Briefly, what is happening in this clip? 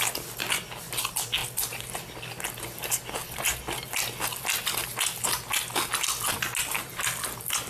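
Two people eating fried mughlai paratha with their hands: a continuous, irregular run of crunching bites and chewing clicks. A faint steady low hum sits underneath.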